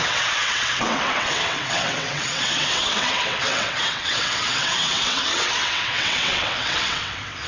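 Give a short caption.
Radio-controlled monster truck's electric motor whining up and down in pitch as it is throttled across a concrete floor.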